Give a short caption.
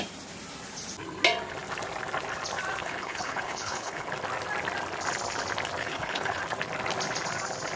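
Curry bubbling and simmering in an iron karahi over a wood fire.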